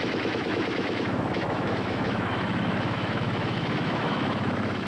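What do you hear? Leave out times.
Film action soundtrack of helicopter rotors and an airboat's engine and big rear propeller running at speed, mixed with rapid automatic gunfire, in a dense steady din.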